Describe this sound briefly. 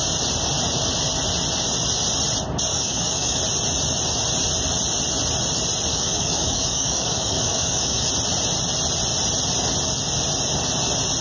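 Iwata Supernova spray gun hissing steadily as compressed air atomises clear coat.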